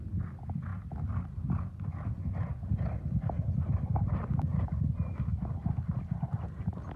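Hoofbeats of three racehorses galloping on a sand training track: a steady, muffled drumming of about three beats a second that grows louder in the middle as the horses pass close, with a single sharp knock at the end.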